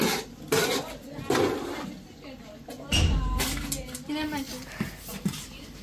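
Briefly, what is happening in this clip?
Metal pots, pans and dishes clanking and scraping on a concrete floor as they are gathered and stacked.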